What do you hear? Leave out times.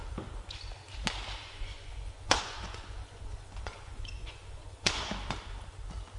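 Badminton rackets striking a shuttlecock in a rally.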